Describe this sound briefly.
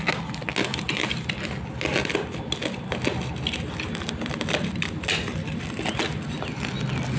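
Black plastic wrapping of a parcel crinkling and crackling under handling hands, in irregular sharp crackles.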